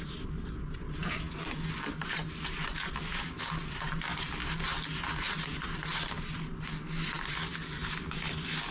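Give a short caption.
US dollar bills being counted by hand: a continuous run of quick, irregular paper flicks and rustles as the bills are thumbed off a wad one after another, over a low steady hum.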